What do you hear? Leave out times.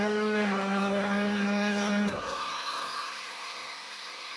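Handheld cordless power tool cutting into timber, a steady buzzing drone.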